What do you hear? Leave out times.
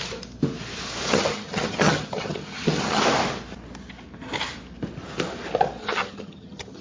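Cardboard shipping box being unpacked by hand, with plastic air-pillow packing crinkling and rustling in irregular bursts and a few longer sweeps of rustling.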